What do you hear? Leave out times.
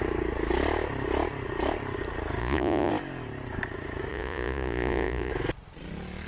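Pit bike's single-cylinder engine running hard under throttle, its pitch rising and falling, with clattering and scraping from the bike over rough ground.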